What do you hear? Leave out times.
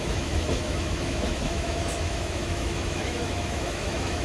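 Steady low rumble of a suburban electric local train running, heard from inside a crowded passenger carriage, with passengers' voices in the background.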